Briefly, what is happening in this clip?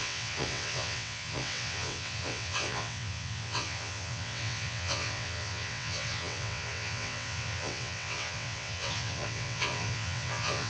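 Shrimp, carrots and green beans sizzling in a hot wok while a metal spatula stir-fries them, its strokes scraping and clicking against the pan at irregular intervals.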